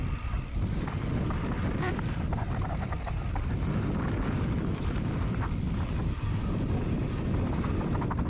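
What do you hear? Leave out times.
Wind buffeting the handlebar-mounted camera's microphone and tyre noise rolling over a dirt trail, a loud, steady rumble from a moving mountain bike.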